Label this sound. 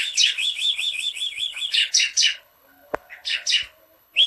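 songbird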